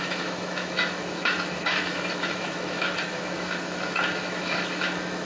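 Light clicks and ticks at irregular intervals over a steady low electrical hum, heard through a television's speaker playing back an old home-video tape.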